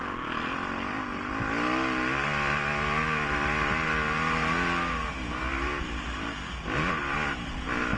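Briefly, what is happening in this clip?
Yamaha YZ250F's four-stroke single-cylinder engine under riding load, revving up and down repeatedly through throttle and gear changes, with wind rush on the onboard camera's microphone.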